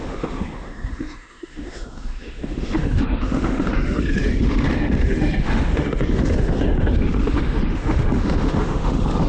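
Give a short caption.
Mountain bike rattling and its tyres rolling over a rough dirt trail on a descent, with wind rumbling on the microphone.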